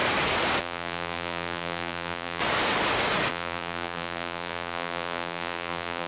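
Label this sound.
rain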